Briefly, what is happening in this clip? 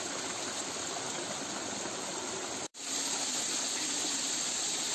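Small waterfall splashing down between boulders into a rocky stream pool: a steady rush of falling water.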